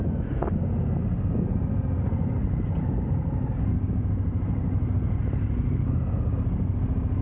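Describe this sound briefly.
KTM two-cylinder motorcycle engine running on the road.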